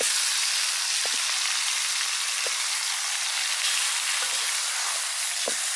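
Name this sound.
frying meat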